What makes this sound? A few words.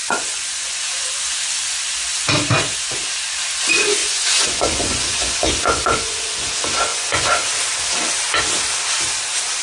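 frying meat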